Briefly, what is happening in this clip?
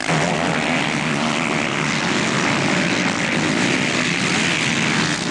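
Four-stroke motocross bikes racing on a grass track, engines revving and rising and falling in pitch as they pass, loud and close to the microphone.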